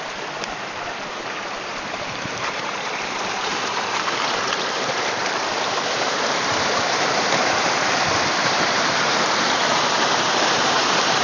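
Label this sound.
stream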